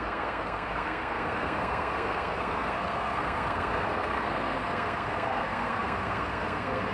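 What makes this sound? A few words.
traffic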